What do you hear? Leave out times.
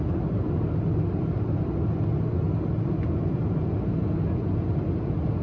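Steady cabin noise inside a Boeing 777-200 in descent: an even rush of airflow and engine noise, heaviest in the low end, with no change in level.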